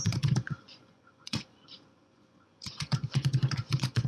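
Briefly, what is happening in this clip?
Typing on a computer keyboard: quick runs of key clicks broken by short pauses.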